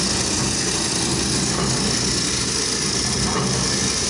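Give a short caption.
A loud, steady, low engine-like rumble with a few faint clicks on top.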